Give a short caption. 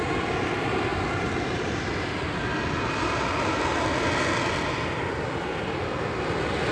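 F-35B in a vertical hover, its F135 jet engine and shaft-driven lift fan running at hover thrust. A steady, loud roar whose tones slowly slide up and down as the jet turns in place.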